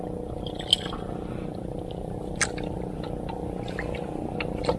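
A steady low engine drone, with a few sharp clicks from handling the freshly caught lizardfish and the metal jig on its hook.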